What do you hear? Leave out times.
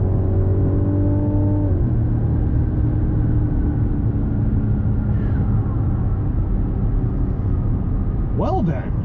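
The Mazda CX-90 Turbo S's 3.3-litre turbocharged inline-six, heard from inside the cabin under hard acceleration in sport mode, its pitch climbing steadily.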